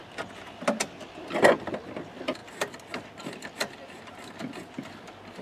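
Irregular metallic clicks and clinks of hand tools working on a car's brake master cylinder: brake line fittings being threaded in, then a socket wrench on an extension tightening a nut, the loudest clinks about one and a half seconds in.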